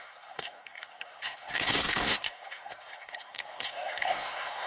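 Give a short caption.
Plywood pieces handled on a wooden workbench.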